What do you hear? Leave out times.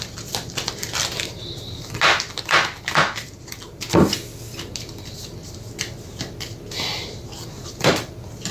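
Hero Realms playing cards being handled on a table: an irregular run of light clicks, flicks and snaps as cards are gathered, handled and laid down.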